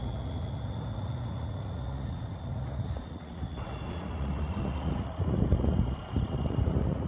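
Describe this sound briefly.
Semi truck's diesel engine running steadily.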